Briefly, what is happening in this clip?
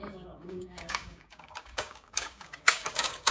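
A string of irregular sharp plastic clacks from a toy foam-dart blaster with a drum magazine being worked and fired.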